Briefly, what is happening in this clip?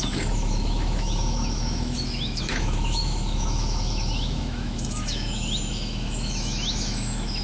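Small birds chirping and trilling over and over, over the steady low hum of a running engine.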